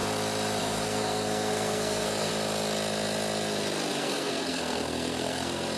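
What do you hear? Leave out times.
1973 Lawn-Boy mower's D-600 two-stroke engine, already warm from earlier running: a few faint clicks.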